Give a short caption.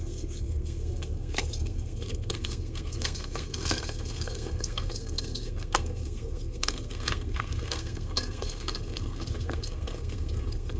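Dyed powder blocks being crushed and crumbled by hand in a metal bowl: an irregular run of dry crunching and crackling.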